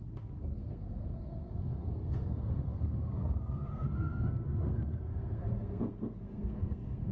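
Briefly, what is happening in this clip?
Inside a Bombardier Incentro tram: a steady low hum.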